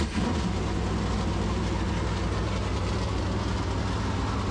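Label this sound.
race car engine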